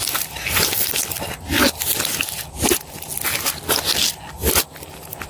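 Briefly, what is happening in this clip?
Soft, foamy slime squeezed and kneaded by hand in a glass bowl, giving an irregular run of sticky crackles and pops.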